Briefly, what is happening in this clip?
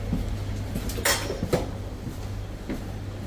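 Steady low hum inside a parked AVE high-speed train carriage.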